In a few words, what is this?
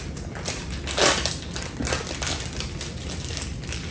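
plastic packaging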